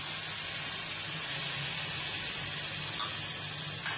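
Spiced onion-tomato masala sizzling in hot oil in a steel kadhai as a little water goes in, a steady hiss with a couple of short clicks near the end.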